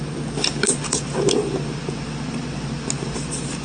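Paper receipts being handled, crinkling: a few sharp crackles about a second in, faint rustling after, and another crackle at the very end.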